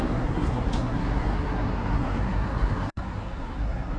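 Outdoor street ambience: a steady rumble of road traffic noise, heaviest in the low end. About three seconds in it drops out for an instant, then carries on slightly quieter.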